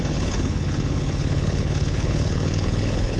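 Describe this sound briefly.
Ducati Monster 900's air-cooled L-twin engine running under way, its low note mostly steady.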